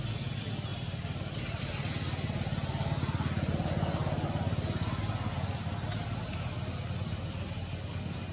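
A motor engine running steadily, a low pulsing rumble that grows a little louder around the middle and then eases back.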